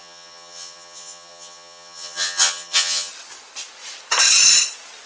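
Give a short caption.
Utensils clinking and scraping against a ceramic plate and a metal skillet as food is dished up: short clinks at uneven intervals.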